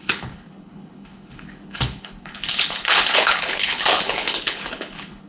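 Foil Pokémon booster pack wrapper crinkling and tearing open in the hands, a dense crackle lasting about two and a half seconds, after a single light tap about a third of a second in.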